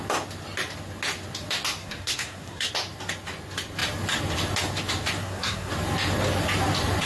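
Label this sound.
knocking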